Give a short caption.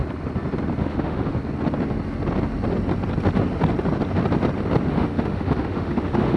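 Motorcycle engine running under way, with wind rushing over the microphone.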